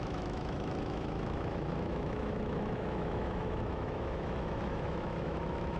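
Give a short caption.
Go-kart engine running hard, its pitch rising and falling again and again as the throttle opens and closes.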